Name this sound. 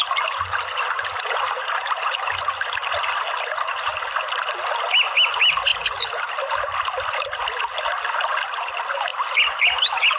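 thrush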